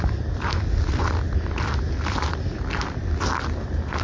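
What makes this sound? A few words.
footsteps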